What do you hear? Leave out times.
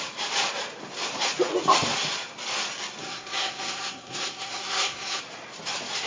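Boys' wordless yells and grunts during play-wrestling.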